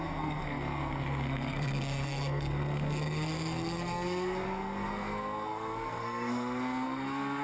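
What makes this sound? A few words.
motorcycle engine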